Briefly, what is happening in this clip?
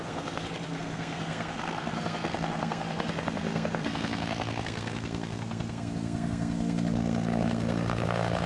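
Firefighting helicopter overhead, its rotor beating in a steady rapid chop over a low engine drone.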